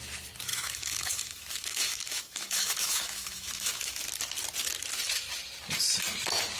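Clear plastic wrapping crinkling and crackling irregularly as a boxed beard trimmer is pulled out of its white cardboard inner box, loudest about six seconds in.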